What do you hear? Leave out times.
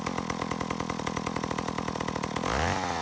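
Old two-stroke chainsaws running. The first is quieter, its engine note falling.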